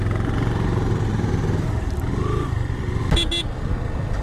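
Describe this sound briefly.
Motorcycle engine running at low road speed beneath the rider.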